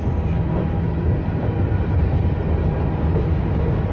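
Covered hopper cars of a freight train rolling over a steel girder railroad bridge: a steady rumble of steel wheels on the rails, with a brief hiss near the start.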